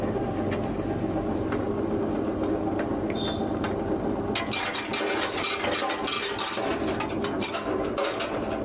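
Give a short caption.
Areca nut cutting machine running with a steady motor hum, with spells of rapid clattering clicks as whole nuts go through the cutter.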